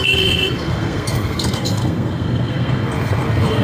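Light metallic clinks and taps as a T-handle socket wrench turns out the clutch pressure-plate bolts of a motorcycle, with loose bolts and clutch parts knocking together by hand. A steady low background rumble runs underneath.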